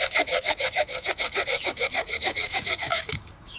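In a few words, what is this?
hand saw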